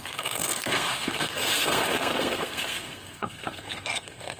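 A dao blade hacking at the stalk of a toko palm frond. There are a few sharp chops, at the start, just under a second in and about three and a half seconds in, with stiff palm leaves crackling and rustling between them.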